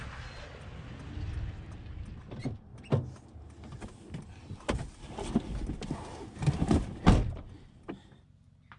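Steady outdoor traffic noise, then a run of knocks and thuds as a cardboard parcel is loaded into a car and a car door is worked; the loudest thud comes about seven seconds in.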